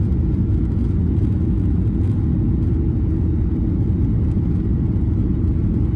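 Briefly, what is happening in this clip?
Jet airliner cabin noise from a Boeing 737: a loud, steady engine and airflow drone with a low hum that does not change.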